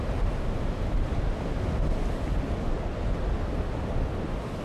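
Surf washing and breaking against a rock jetty, with wind rumbling on the microphone.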